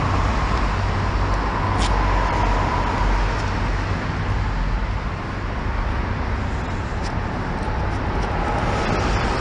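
Sportbike riding along with its engine running steadily under wind and road noise. The engine's pitch sinks slowly and then rises again.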